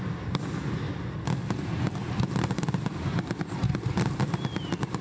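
Aerial fireworks bursting overhead: a low rumble of booms under sharp pops that become a dense, rapid crackling from about one and a half seconds in.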